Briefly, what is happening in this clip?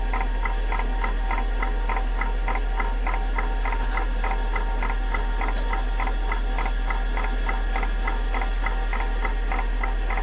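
Kalok KL343 Octagon IDE hard drive ticking in a rapid, even rhythm as its heads step across the disk during a surface scan for bad sectors, over a steady low hum.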